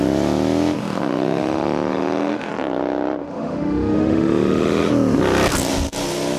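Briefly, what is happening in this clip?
Harley-Davidson Milwaukee-Eight V-twin, bored out to 128 cubic inches with a 492 cam, running through D&D Big Bore exhaust. First it accelerates hard away through several gears, the pitch climbing and dropping back at each shift.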